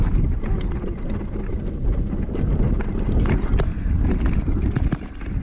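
Mountain bike riding downhill on a rough dirt trail: heavy wind buffeting on the microphone and tyre rumble, with many small rattles and knocks as the bike bounces over the ruts.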